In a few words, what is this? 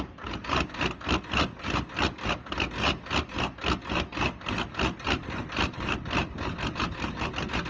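diesel engine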